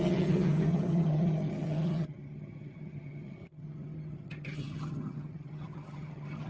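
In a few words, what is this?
karahi stirring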